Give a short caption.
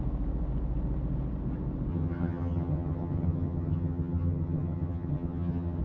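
Sea-Doo personal watercraft engine running at a steady speed, an even hum with water noise.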